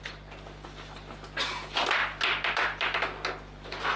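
Table football in play: a quick flurry of hard knocks and clacks as the ball is struck by the plastic figures and rattles against the rods and table walls, starting about one and a half seconds in and lasting about two seconds.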